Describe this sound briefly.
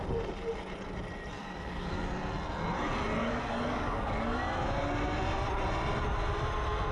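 Talaria Sting R electric dirt bike's motor whining.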